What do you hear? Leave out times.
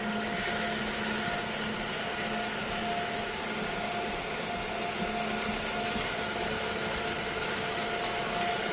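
Suspended looping roller coaster train being hauled up its chain lift hill: a steady mechanical hum and rattle from the lift, growing a little louder near the top.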